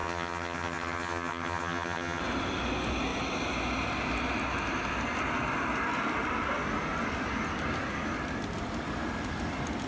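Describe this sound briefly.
Model freight train rolling past on the track, a steady rumble and rattle of wheels on rails.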